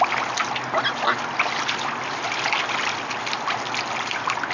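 Water splashing and dripping in a shallow plastic paddling pool as a white Pekin duck bathes, with a run of quick sharp splashes and faint peeps from ducklings.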